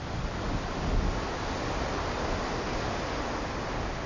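Ocean surf and steam where lava flows into the sea, a steady rushing noise that builds a little over the first second.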